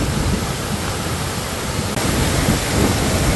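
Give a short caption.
Wind buffeting the microphone.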